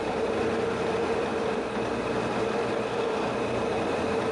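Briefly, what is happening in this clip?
Metal lathe running steadily while turning down the outside diameter of a steel bar: a constant whine over the machine's hum and the cutting noise.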